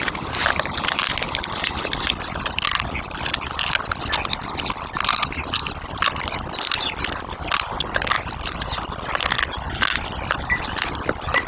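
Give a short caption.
Large dog crunching a dried chicken foot.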